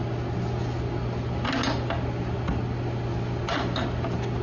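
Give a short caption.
Steel wrench clicking and clinking against a fuel line's flare-nut fitting as the line is tightened back up at the fuel pump: scattered short metallic clicks, some in quick clusters of two or three, over a steady low hum.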